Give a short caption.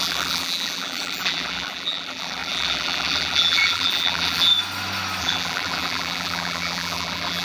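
Crawler bulldozer at work: its steel tracks squeal and rattle steadily over the running engine.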